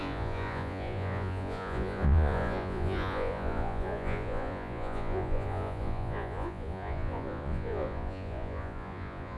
甲子蘭酒文物館, Yilan City - Tourism Winery
Walking through the Tourism Winery, Very hot weather, Many tourists
Sony PCM D50+ Soundman OKM II
Yilan City, Yilan County, Taiwan